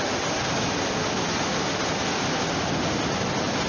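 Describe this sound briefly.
The Rain Oculus water fountain: a thick column of water falling from the ceiling and splashing into a round pool, making a steady, even rush of falling water.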